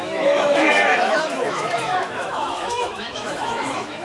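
Several voices shouting and calling out across a football pitch during live play, overlapping, loudest in the first second and a half.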